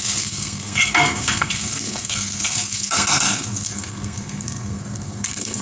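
Hot oil sizzling and crackling in a frying pan around crushed coriander seeds and dried red chillies, with a spoon stirring and scraping through them about a second in and again about three seconds in. The tempering oil is hot enough that the flame has just been turned off; the sizzle eases a little toward the end.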